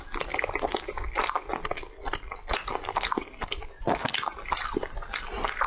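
A person chewing a mouthful of soft cream-filled bread bun, with close, irregular mouth smacks and clicks throughout.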